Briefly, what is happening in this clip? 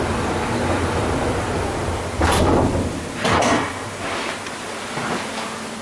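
Old KONE-rebuilt traction elevator car running between floors with a low hum.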